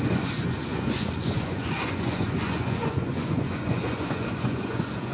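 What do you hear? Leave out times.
Freight train wagons rolling past at close range, their steel wheels rumbling and clattering over the rails without a break.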